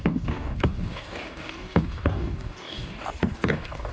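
Kayak being paddled: irregular paddle splashes and a few sharp knocks over a low rumble.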